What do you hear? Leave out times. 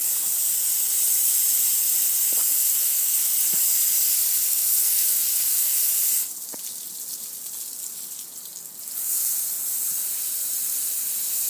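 Steady hiss of a jet of water spraying onto and splashing off a metal gas grill.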